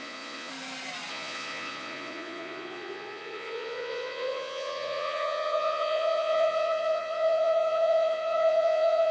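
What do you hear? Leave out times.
Federal Signal fire siren: the tail of one wail falls.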